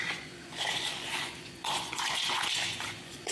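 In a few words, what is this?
spoon stirring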